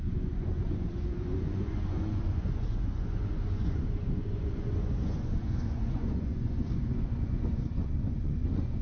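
Wind buffeting the microphone while riding, with the steady drone of a small engine underneath whose pitch shifts a little now and then.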